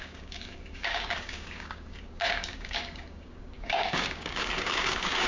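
Dry crackers being crushed by hand, with the crinkle of their foil sleeve, in about four short crunching bursts, the last one longer and starting about three and a half seconds in.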